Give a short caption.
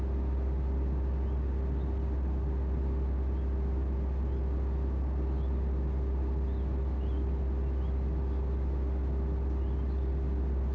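Hitachi Zaxis 110 excavator's diesel engine running at a constant speed with the arm held still, a steady low hum and rumble with a faint steady tone above it, heard from inside the operator's cab.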